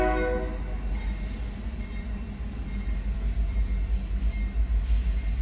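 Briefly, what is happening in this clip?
Union Pacific freight diesel locomotive's air horn blowing at a grade crossing.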